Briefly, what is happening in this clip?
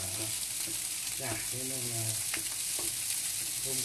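Fried rice with egg and chopped pork sausage sizzling in a hot stainless-steel pan, stirred and turned with a wooden spatula: a steady sizzle with scrapes and knocks of the spatula against the pan.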